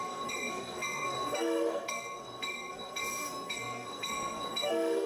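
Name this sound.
train horn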